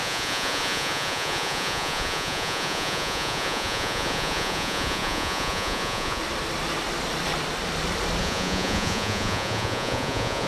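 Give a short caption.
Steady rushing of waves and boat wake, with the low drone of a center-console boat's twin outboard motors running at speed underneath.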